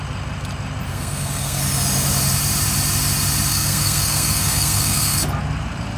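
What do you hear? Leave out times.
Geoprobe direct-push drill rig's engine running steadily.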